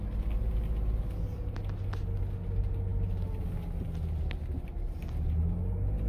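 Ford Bronco driving on a dirt trail, heard from inside the cabin: a steady low rumble of engine and tyres, with a faint steady tone and a few light clicks.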